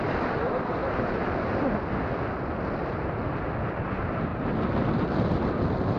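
Loud, steady rush of wind over the microphone from the airflow of a tandem paraglider in flight.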